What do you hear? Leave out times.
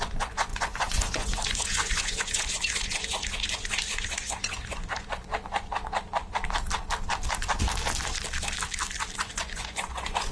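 A rabbit chewing crisp green shoots close to a microphone: fast, steady crunching that swells and eases in stretches.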